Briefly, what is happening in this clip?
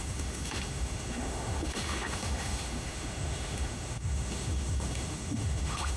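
Grilled fish being handled on bamboo skewers over a wooden board.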